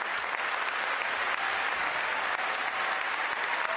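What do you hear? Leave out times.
Large audience applauding steadily without a break, with scattered voices calling out over the clapping.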